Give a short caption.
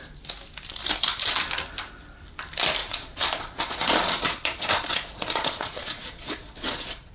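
Waxed-paper wrapper of a 1981-82 Topps basketball card pack crinkling and tearing as it is pulled open by hand.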